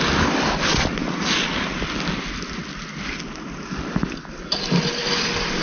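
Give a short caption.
Spinning reel on a short ice-fishing rod being wound in while a hooked fish bends the rod, with gear and ratchet-like mechanical noise and a few sharp clicks.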